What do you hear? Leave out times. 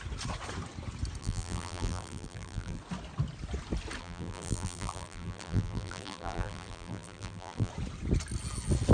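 Wind buffeting the microphone on an open boat.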